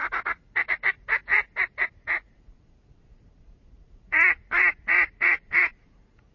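Duck quacks: a quick run of about eleven short quacks, then, after a pause of about two seconds, five louder, slower quacks.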